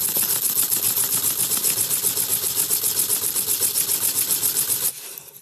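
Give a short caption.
Watch case back, clamped in a metal movement holder, scrubbed by hand back and forth on a Scotch-Brite abrasive pad over a flat steel plate.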